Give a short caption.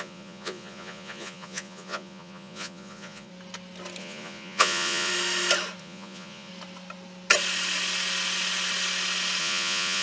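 Small metal lathe.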